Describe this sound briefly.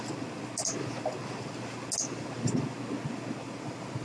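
Computer mouse clicking: a couple of dozen faint, irregular clicks.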